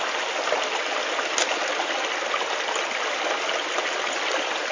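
Small woodland creek running over rocks, a steady rush of water, with one short click about one and a half seconds in.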